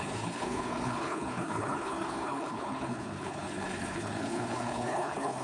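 1976 Eureka WideTrack upright vacuum cleaner running on low speed over carpet: a steady motor hum and rush of air, its pitch shifting slightly up and down as the vacuum is pushed and pulled.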